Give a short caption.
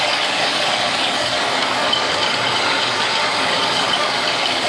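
Logan metal lathe running steadily with its automatic feed engaged, an end mill in the spindle collet milling a metal block on the compound.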